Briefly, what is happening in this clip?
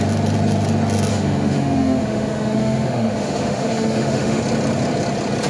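Nova Bus LFS articulated city bus heard from inside the passenger cabin.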